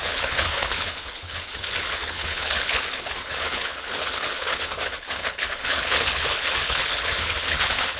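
Loose plastic LEGO bricks clattering and rattling as the LEGO Technic 4x4 X-treme Off-Roader RC car's motor-driven tyres churn through the pile, a dense run of quick clicks that never lets up.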